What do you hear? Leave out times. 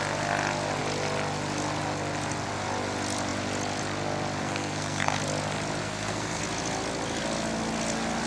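Light propeller airplane's piston engine running steadily at low power, its note shifting up and down a few times as the engine speed changes.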